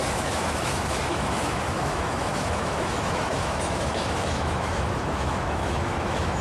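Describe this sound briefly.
CN freight train's cars rolling past: a steady rumble of steel wheels on rail with a stream of clicks as the wheels cross the rail joints.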